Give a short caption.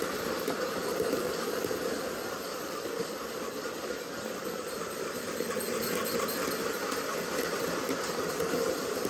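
Bachmann G-scale Percy electric model train running round a track loop pulling trucks and coaches: a steady motor whirr and wheel rumble with clicks over the rail joints, swelling and fading as the train circles past.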